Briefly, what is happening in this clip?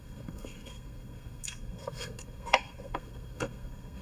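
A person eating rice and chicken kare-kare close to the microphone: chewing, with short clicks and taps of a plastic fork and spoon.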